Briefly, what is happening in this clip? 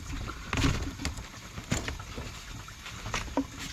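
Irregular clicks, knocks and rustles of hands handling white plastic Speedfit push-fit pipe and elbow fittings, pushing and fitting them onto a copper pipe.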